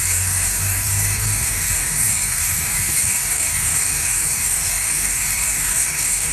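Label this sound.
toy motor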